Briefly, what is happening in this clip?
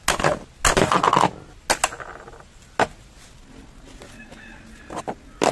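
Dry coconut shell halves and a wooden dowel being handled and set down on a table.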